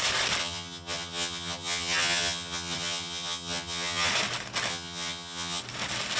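Plastic zip-top bag crinkling as it is shaken and turned, with crushed Flamin' Hot Doritos crumbs rustling inside as they coat a battered piece of mahi. The crinkling is uneven, with several louder rustles.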